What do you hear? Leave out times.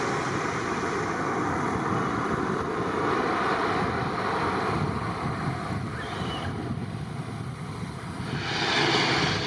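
A twin-engine jet airliner on landing approach passes low overhead.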